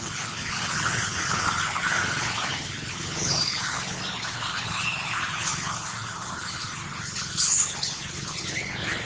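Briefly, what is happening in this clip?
Outdoor forest ambience.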